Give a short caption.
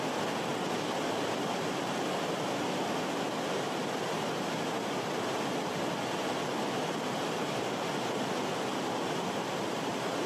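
River water rushing, a steady even wash of sound with no separate splashes or gurgles standing out.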